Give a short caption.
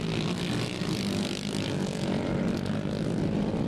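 A pack of racing lawn mowers running flat out around a dirt oval: several small engines drone together steadily, with wind noise rumbling on the microphone.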